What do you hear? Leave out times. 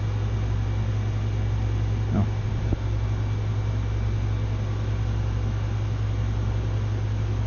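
Steady low hum and whir of a running fan, unchanging throughout.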